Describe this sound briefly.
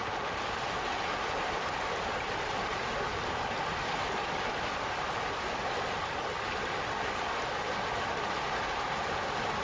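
Storm-swollen creek in flood, its muddy water rushing fast over a shallow riffle in a steady, unbroken roar.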